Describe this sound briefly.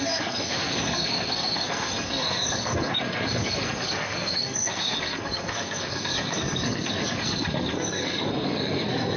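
Caterpillar crawler bulldozer at work pushing earth, its engine running under the squeal and clank of its steel tracks.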